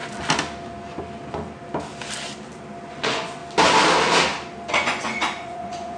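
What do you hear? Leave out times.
Kitchen clatter of cookware and utensils: scattered knocks and clinks.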